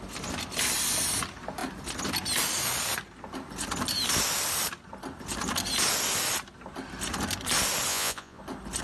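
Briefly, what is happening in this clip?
Horizontal premade-pouch filling and sealing machine running.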